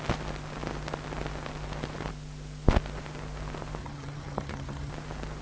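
Background noise of an old recorded soundtrack: steady hiss with a low hum and scattered crackle, with a sharper pop about two and a half seconds in.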